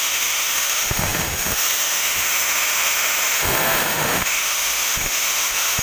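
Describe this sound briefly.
Electric angle grinder with a green grinding disc running steadily with a high whine, grinding down weld built up on a worn power-tiller oil-pump part held in the hand.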